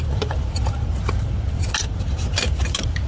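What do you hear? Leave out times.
Pliers and metal hose clamps clinking in a car's engine bay as a coolant heater hose is worked loose: scattered sharp clicks.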